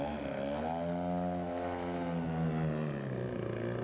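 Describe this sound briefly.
Large radio-controlled airplane in flight.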